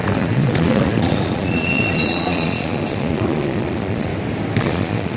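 Basketball sneakers squeaking in short high chirps on a hardwood gym floor, with a few sharp thuds of the ball and feet hitting the floor.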